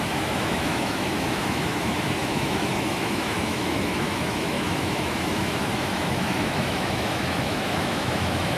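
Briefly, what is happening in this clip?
Steady rushing noise of muddy floodwater pouring down a road.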